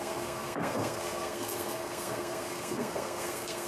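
Two knocks of something hard being set down or bumped: a sharp one about a second in with a quick rebound, and a softer one near the end, over a steady low hum.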